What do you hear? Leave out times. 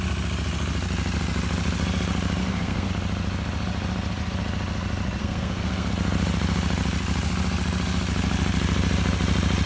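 KTM 890 Duke R parallel-twin idling through its stock silencer with a decat pipe.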